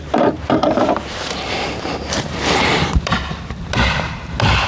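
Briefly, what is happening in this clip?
Rustling in brush and leaves.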